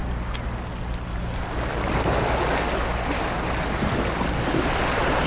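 Sea surf washing and slapping against granite jetty boulders, swelling about one and a half seconds in. Wind buffets the microphone with a low rumble, and a few faint light clicks come through.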